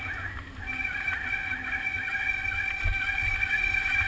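Tandem mountain bike's brakes squealing: a steady high-pitched tone sets in about a second in and holds, over a low rumble of the ride. The brakes are getting hot on the descent.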